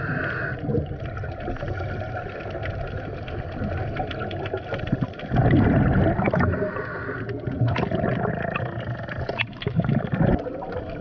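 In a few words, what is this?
scuba bubbles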